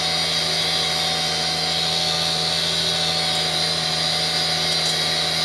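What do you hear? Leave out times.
Tractor engine running at a steady working speed while it drives a grass tedder, a constant drone with a steady hiss above it.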